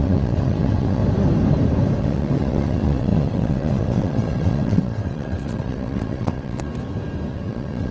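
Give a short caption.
Freight train led by GE AC4400CW diesel-electric locomotives.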